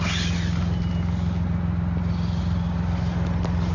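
Car engine idling, a steady low hum heard from inside the cabin, with a brief rustle just after the start.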